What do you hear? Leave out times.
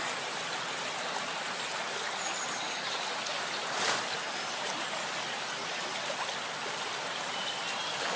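Steady rain falling on forest foliage.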